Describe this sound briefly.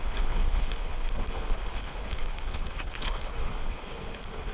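Small campfire of twigs and sticks crackling, with irregular sharp pops, a few coming in quick clusters.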